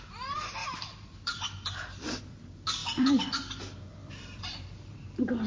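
Crying: short gasping, coughing sobs with a brief wail about two and a half seconds in.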